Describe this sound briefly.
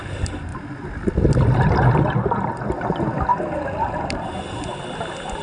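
Scuba diver breathing through a regulator underwater.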